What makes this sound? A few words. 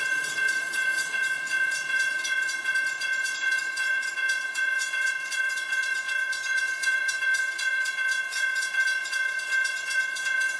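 crossing bell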